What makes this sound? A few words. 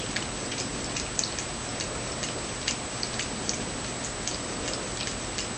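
cat lapping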